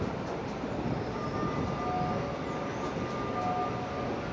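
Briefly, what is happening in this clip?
CPTM electric commuter train running along the track: a steady rumble, with faint whining tones coming and going.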